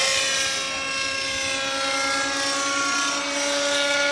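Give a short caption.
Radio-controlled model helicopter flying, its pitched whine sliding up and down as it manoeuvres.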